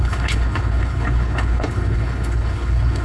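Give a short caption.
Scattered light metallic clicks and ticks of screws being turned by hand into a gaming chair's metal seat mechanism, over a steady low hum.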